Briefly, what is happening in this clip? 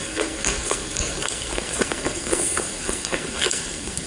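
A person chewing and biting steamed snake meat, with wet chewing and many irregular crisp clicks and crunches.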